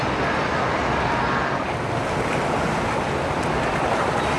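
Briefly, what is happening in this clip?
Boat running through waves: a steady rush of water with wind noise on the microphone.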